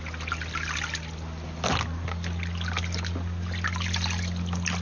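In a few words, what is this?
water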